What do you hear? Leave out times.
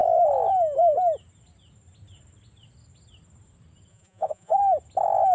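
Spotted dove calling.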